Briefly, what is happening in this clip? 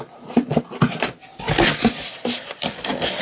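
A cardboard product box being opened by hand: flaps pulled open and a paper leaflet inside rustling, in a string of short, irregular rustles and taps.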